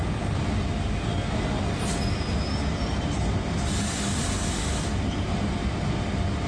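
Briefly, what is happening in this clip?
London Underground 1992 stock Central line train standing at the platform, its equipment giving a steady rumble and hum.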